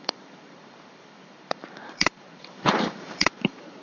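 Computer mouse button clicks, two sharp ones about two and three and a half seconds in, each a quick press-and-release pair, with a few fainter ticks and a soft short hiss near three seconds.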